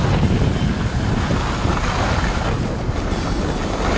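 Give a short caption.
Wind buffeting the microphone: a loud, steady rushing noise, heaviest in the low rumble.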